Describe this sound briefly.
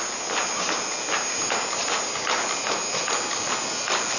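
A horse's hooves at a walk on soft arena dirt: a steady run of muffled footfalls, with a few faint voices now and then.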